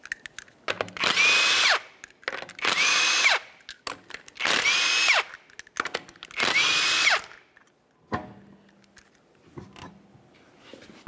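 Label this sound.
impact wrench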